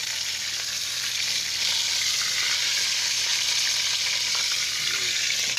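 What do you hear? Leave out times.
A whole chicken deep-frying in hot oil in an aluminium pot, a steady sizzle while the bird is lifted and turned in the oil.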